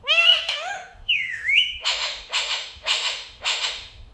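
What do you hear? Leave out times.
Alexandrine parakeets calling: rising whistles and chattering calls.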